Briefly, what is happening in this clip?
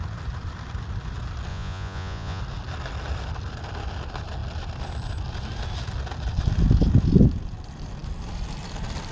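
Wind buffeting the microphone in a steady low rumble.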